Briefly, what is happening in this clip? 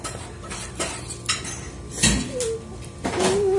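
Metal spoon and fork clinking and scraping against dinner plates while eating, a scattered series of sharp clicks.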